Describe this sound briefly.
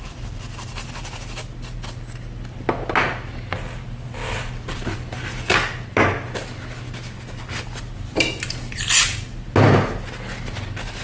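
Small iPhone 6 parts and the display's metal shield plate being handled and set down on a work mat: scattered clicks and taps.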